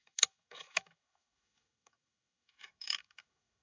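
Sharp metallic clicks and short rattles from a bolt-action rifle being worked and dry-fired. There is one group near the start and another about three seconds in.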